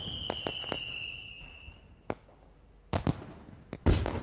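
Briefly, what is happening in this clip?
Fireworks going off: a run of sharp bangs and crackling.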